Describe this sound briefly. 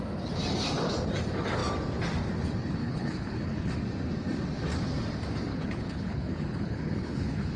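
Freight train backing up slowly, its boxcars and covered hoppers rolling past with a steady rumble and clatter of wheels on rail.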